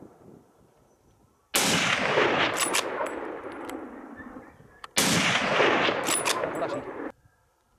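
Two rifle shots about three and a half seconds apart, each a sharp crack followed by a long rolling echo that slowly fades; the second echo cuts off suddenly.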